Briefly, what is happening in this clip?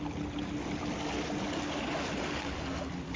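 Sea water washing and splashing against shoreline rocks, a steady rush of water, with a faint low steady hum underneath and a few small clicks.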